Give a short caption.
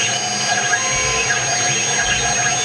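CNC router carving a wooden bowl: a steady high spindle whine, with the stepper motors' whine gliding up and down in pitch over and over as the cutter sweeps back and forth.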